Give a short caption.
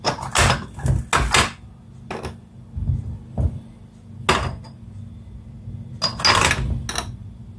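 Glass jars and a tin can knocking and clinking against a stainless steel pan and each other as they are moved with metal tongs in a hot-water bath.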